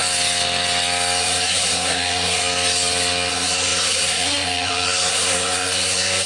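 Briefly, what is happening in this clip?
Backpack brush cutter's small engine running steadily at high revs as it cuts tall grass, its pitch wavering slightly now and then under the load.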